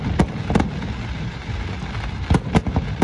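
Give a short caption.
Aerial fireworks display: shells and comets launching and bursting in a fast, irregular string of sharp bangs over a continuous low rumble.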